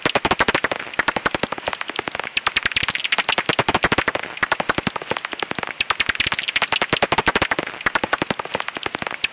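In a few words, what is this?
bat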